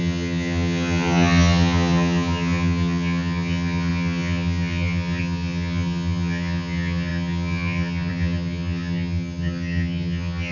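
A motor vehicle passing by, loudest about one and a half seconds in, its pitch falling as it goes past, over a steady low hum.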